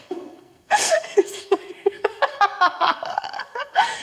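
A woman laughing helplessly in a fit of giggles. After a short lull, a run of quick, breathy bursts of laughter starts about a second in.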